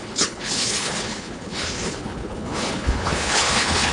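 Sniffling and heavy breaths of a person crying, in a few separate breaths with a lull in the middle.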